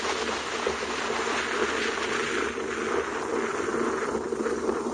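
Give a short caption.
Light aircraft piston engine and propeller of a Zenith STOL CH750 idling as the plane taxis on a grass strip, with a steady engine note.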